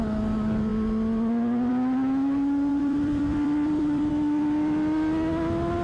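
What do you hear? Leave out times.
Honda CBR600RR's inline-four engine heard from the rider's seat, running at high revs under steady throttle, its pitch sinking slowly.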